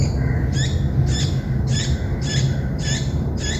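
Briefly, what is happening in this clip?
A baby bird in the nest begging to be fed.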